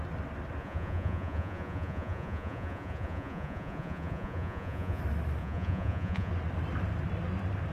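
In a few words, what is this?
ambient noise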